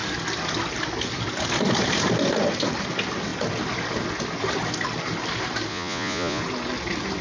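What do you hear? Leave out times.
Pond water sloshing and splashing as people wade and drag a seine net of catfish through a concrete fish pond.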